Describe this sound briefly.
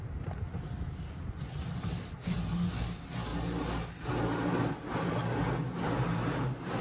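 Automatic car wash working over a pickup truck, heard from inside the cabin.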